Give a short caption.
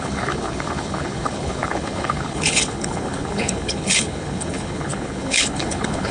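Kitchen scissors snipping a thick green onion stalk into the pot.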